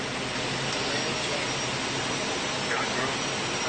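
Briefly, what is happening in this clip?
Steady, loud flight-deck noise of an Airbus A319 on final approach: rushing airflow with a constant low engine hum and a faint high whine.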